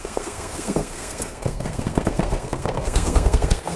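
Cardboard boxes scraping and rubbing against each other as small boxed filament spools are pulled out of a cardboard shipping carton, with a rapid irregular run of knocks and a heavier rumble in the second half.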